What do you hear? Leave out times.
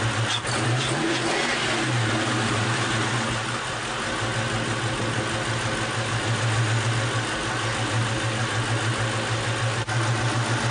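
2000 Mustang GT's 4.6-litre V8 running steadily at idle with a freshly fitted BBK 78 mm throttle body.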